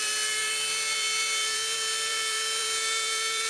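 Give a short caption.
Dremel rotary tool grinding a clip groove into an electric motor's steel shaft while a cordless drill spins the shaft: a steady high power-tool whine.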